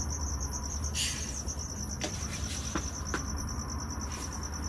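Crickets chirping in a steady, fast-pulsing high trill, with a few sharp knocks of things being handled partway through.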